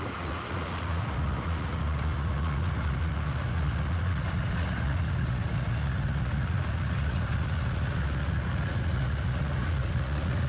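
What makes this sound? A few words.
diesel locomotive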